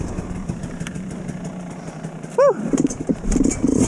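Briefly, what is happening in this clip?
Yamaha YZ125X two-stroke dirt bike engine being restarted after bogging and stalling.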